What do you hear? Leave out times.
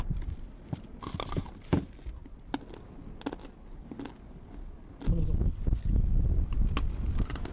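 Biting into and chewing a block of chalk: a run of sharp, crackling crunches.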